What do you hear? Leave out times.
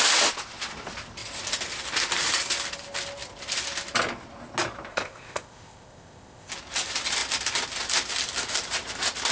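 Sheet of parchment paper rustling and crinkling as it is pulled from its box and handled.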